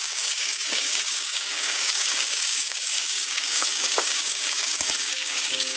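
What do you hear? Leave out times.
Marinated fish pieces sizzling as they fry in hot mustard oil in a wok, with steady spitting and the occasional scrape of a spatula.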